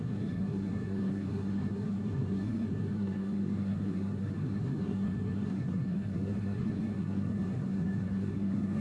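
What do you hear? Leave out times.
Steady drone of an ATR 42-600's Pratt & Whitney PW127 turboprops and six-bladed propellers, heard inside the passenger cabin: a strong even hum with fainter steady whining tones above it.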